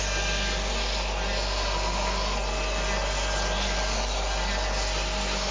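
A CNC router spindle runs steadily with a low hum and steady whine while it mills a pocket in a wooden board. A vacuum nozzle sucks the sawdust out of the cut, adding an even rushing hiss.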